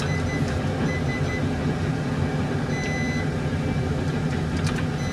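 Induction cooktop's control panel beeping several times, short high beeps as its buttons are pressed, over a steady low hum.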